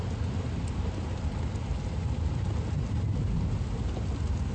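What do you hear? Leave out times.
Steady rain falling through a thunderstorm, with low rumbles of thunder.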